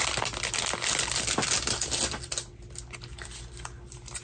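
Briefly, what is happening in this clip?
Plastic photocard wrappers crinkling and rustling as a stack of wrapped cards is handled.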